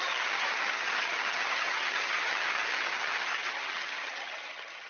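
Large theatre audience applauding, a steady dense clapping that fades away near the end.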